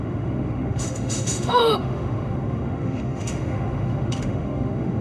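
Steady low road rumble of a vehicle driving on a highway. Just before two seconds in, a short high-pitched vocal sound rises and falls, the loudest moment.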